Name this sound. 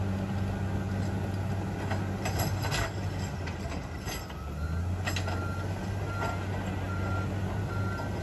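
bulldozer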